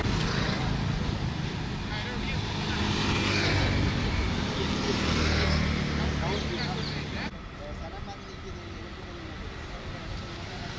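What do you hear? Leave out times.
Road traffic: vehicles passing one after another, each swelling up and fading away, over the indistinct talk of people standing by the road.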